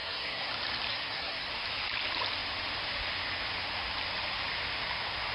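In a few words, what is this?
water splash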